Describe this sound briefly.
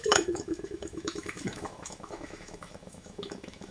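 Canned pale ale being poured into a tilted glass.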